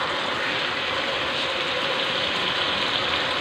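Chicken pieces with chopped onion, capsicum and tomato sizzling steadily in a wok, the vegetables being cooked briefly in the chicken's last juices to take off their rawness.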